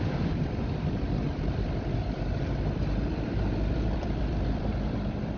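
Truck's diesel engine running steadily, a low rumble heard from inside the cab.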